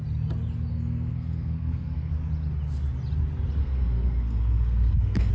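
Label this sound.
outdoor ambience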